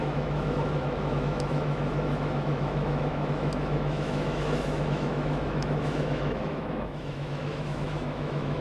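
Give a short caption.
Steady low machine hum of workshop equipment, with faint light scrapes as an oil-soaked Arkansas stone is drawn along the cutting edges of steel scissor halves.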